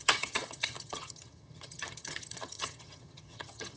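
A deck of tarot cards being shuffled by hand, overhand: the cards flick and slap against each other in quick, irregular clicks.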